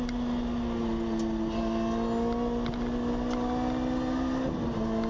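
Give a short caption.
Lotus Exige S engine heard from inside the cabin, accelerating hard from low speed.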